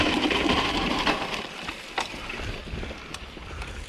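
Wind rushing over an action camera's microphone and mountain bike tyres rolling on a dry dirt trail, with a few sharp clicks and rattles from the bike. The rush is loudest at first and fades after about a second and a half.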